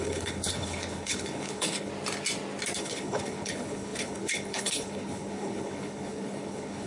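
Light clicks and clinks of small metal candle lanterns being opened and closed and metal-cupped tealight candles being handled and set down on a wooden surface, about three a second, dying away about five and a half seconds in.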